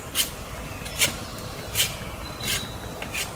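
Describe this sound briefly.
Small open campfire crackling with sharp pops, under songbirds chirping.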